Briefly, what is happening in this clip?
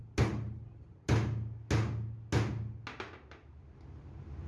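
Hammer striking the steel bearing cup of a truck driveshaft's universal joint to drive it into the yoke.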